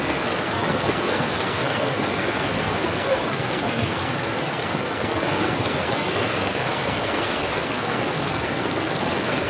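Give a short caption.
Steady rushing of running water.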